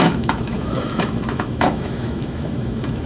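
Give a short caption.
Scattered small clicks and clatters of metal bits and tools being handled in a plastic tool case, irregular.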